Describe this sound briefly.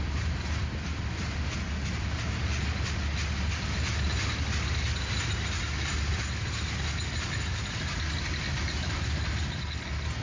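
Norfolk Southern freight train rolling past: a steady low rumble with the wheels clicking over the rail joints.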